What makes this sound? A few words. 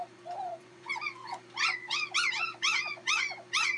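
puppy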